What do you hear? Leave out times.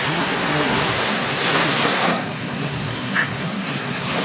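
Small waves breaking and washing up a sandy shore.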